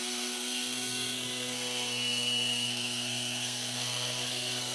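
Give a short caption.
Corded electric orbital polisher fitted with a sanding disc, wet-sanding a plastic headlight lens.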